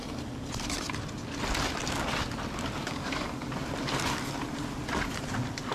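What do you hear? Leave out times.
Steady low buzzing of honeybees around an opened wild nest, with rustling and three sharp clicks or knocks.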